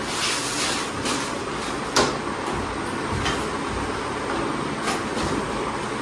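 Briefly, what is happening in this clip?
Unpacking noises from an air conditioner's indoor unit and its cardboard box and plastic wrapping: scraping, rustling and a few sharp knocks.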